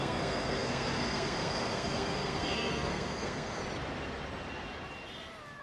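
City road traffic: a steady wash of engine and tyre noise from passing auto-rickshaws, motorbikes and cars, fading out near the end.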